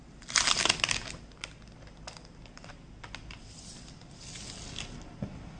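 Plastic shrink-wrap being torn and pulled off a smartphone box, crinkling: a loud burst of crackling about half a second in, then scattered crackles and a softer rustle near the end.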